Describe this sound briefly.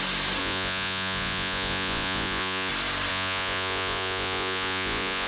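A reciprocating saw cutting the ballast weight off a plastic duck decoy.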